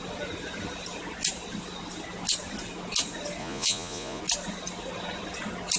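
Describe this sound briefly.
Open 2.5-inch laptop hard drive spinning with its cover off.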